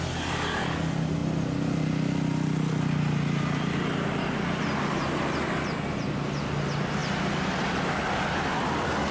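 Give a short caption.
Steady road traffic passing close by: motorcycles, cars and heavy diesel trucks driving past in a continuous mix of engine sound.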